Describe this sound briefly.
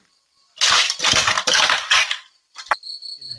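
Banana leaves rustling and crackling as hands press and pat a mound of minced chicken and herb filling on them, in two spells with a click in between. A cricket trills steadily in the background.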